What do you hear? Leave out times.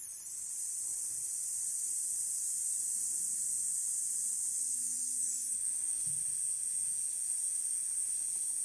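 Large-format computerised pattern sewing machine running as it stitches leather, giving a steady high-pitched whine that shifts in level a few times along the way.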